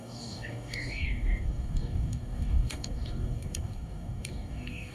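Firewood crackling in the firebox of a wood-fired cauldron stove: a few scattered sharp pops, the loudest about three seconds in, over a low rumble. Small birds chirp in the first two seconds and again near the end.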